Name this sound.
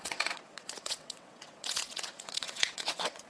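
card pack wrapper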